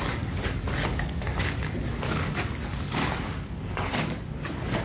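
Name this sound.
footsteps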